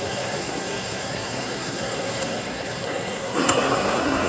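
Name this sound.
camping stove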